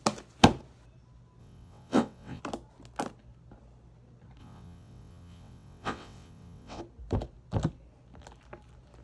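Wet, sticky slime being squeezed and stretched by hand, giving off sharp clicks and pops. They come in scattered clusters: several right at the start, a few about two to three seconds in, and more around five and a half to seven and a half seconds in.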